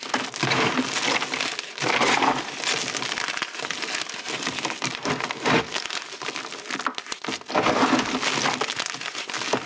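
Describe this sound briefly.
Hard, crunchy chunks of reformed gym chalk crunching and crumbling as bare hands squeeze, grind and rake through a pile of broken pieces: dense crackling that swells in irregular surges with each squeeze.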